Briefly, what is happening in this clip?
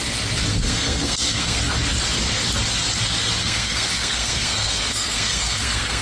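Steady rain falling, an even hiss with scattered sharper drop taps.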